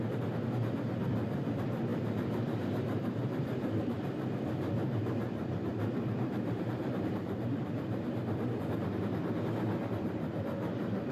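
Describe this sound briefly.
Narrow-gauge steam train hauled by Rhaetian Railway G 4/5 No. 108, heard from an open carriage window.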